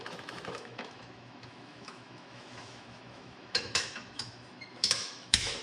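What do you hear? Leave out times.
Hand tools clicking and clinking against the rear brake caliper of a car as its retaining spring is worked off with pliers.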